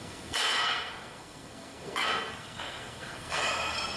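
Loaded barbell clanking three times, about a second and a half apart, with a short ring after each, as deadlift reps are lowered and pulled.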